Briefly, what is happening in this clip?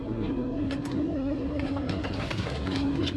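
Bulk-waste truck's engine and hydraulics running under load with a steady whine, while bulky items crack and snap as they are crushed.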